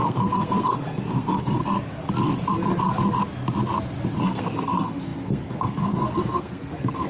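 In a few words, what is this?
file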